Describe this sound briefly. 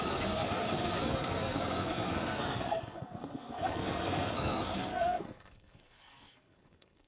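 A scale RC crawler's electric motor and gears whining as it climbs, the pitch wavering and rising with the throttle, over its tyres scrabbling in loose dirt. The sound breaks off a few times.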